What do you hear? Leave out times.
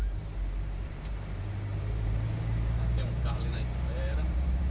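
Truck engine running, heard from inside the cab while driving.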